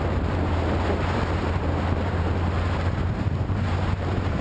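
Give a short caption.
Motorcycle riding at steady road speed: wind rushing over the microphone over a low, steady engine drone.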